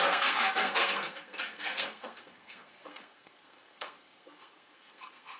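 Tape measure handled against a black stovepipe: a metallic rattle and rustle for about two seconds as the blade is pulled out and set on the pipe, then a few light ticks and taps while it is held in place for marking.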